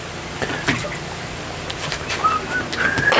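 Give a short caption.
Scales being scraped off whole sand whiting.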